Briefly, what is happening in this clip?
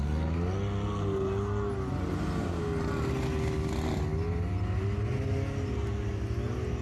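Side-by-side UTV engine revving under load on a sand dune, its pitch rising and falling with the throttle.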